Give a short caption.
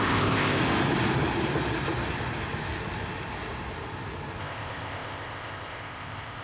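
Freight train of open coal wagons rolling slowly past, the wheels clattering on the rails.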